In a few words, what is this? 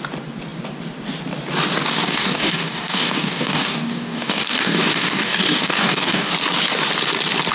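packing paper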